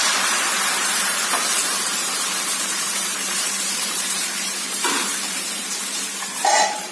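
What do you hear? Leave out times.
Dosa batter sizzling on a hot griddle.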